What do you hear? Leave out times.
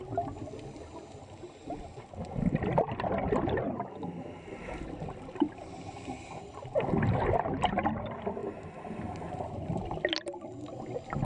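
Scuba regulator breathing heard underwater.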